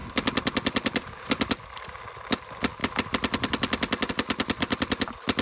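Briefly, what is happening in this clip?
Planet Eclipse Geo 2 electropneumatic paintball marker firing long strings of rapid, evenly spaced shots on compressed air, with brief breaks between strings.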